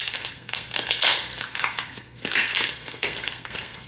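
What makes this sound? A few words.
plastic packaging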